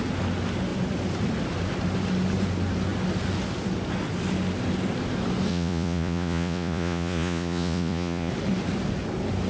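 Boat outboard engine running steadily at cruising speed, a low even drone, over the rush and slosh of water and wind buffeting the microphone.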